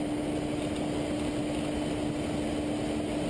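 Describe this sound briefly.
Weight-shift microlight trike's engine and propeller droning steadily at a constant pitch in cruising flight, loud and unchanging throughout.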